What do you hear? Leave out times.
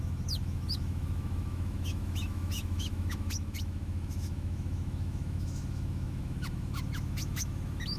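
Brown-throated sunbird giving sharp, high chirps and quick twittering notes, some sweeping up or down in pitch, in loose clusters with short gaps. A steady low hum runs underneath.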